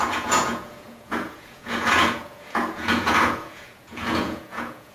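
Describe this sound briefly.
Tongue-and-groove pliers working the metal union nut of a radiator valve tight: a series of short scraping, grating strokes as the jaws grip, turn and are repositioned.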